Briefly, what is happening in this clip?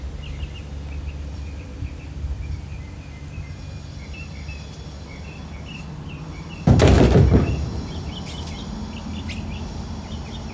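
Small birds chirping and calling over a steady low outdoor rumble.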